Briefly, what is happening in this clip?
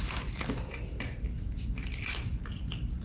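A sheet of paper being folded and creased by hand: faint, irregular crisp rustles and crackles as the folds are pressed flat.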